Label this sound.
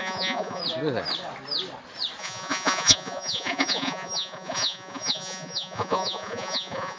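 bird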